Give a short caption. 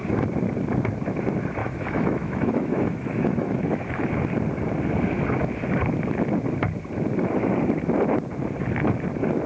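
Strong wind buffeting the microphone over the rush and slap of choppy waves against a sit-on-top kayak's bow as it rides through rough water.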